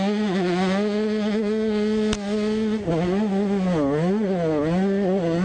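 Yamaha YZ125's single-cylinder two-stroke engine at high revs, held steady for a couple of seconds, then falling and rising several times as the throttle is rolled off and back on. A single sharp click about two and a half seconds in.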